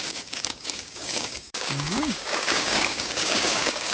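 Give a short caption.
Dry fallen leaves crunching and rustling underfoot and under hands as someone walks through leaf litter and crouches down, a dense crackle throughout.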